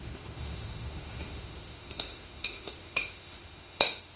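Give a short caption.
A saucepan of water simmering over a gas flame, with a steady low rumble and faint hiss.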